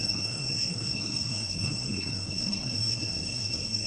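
Steady, unbroken high-pitched insect drone, most likely cicadas, over a low rumble of background noise.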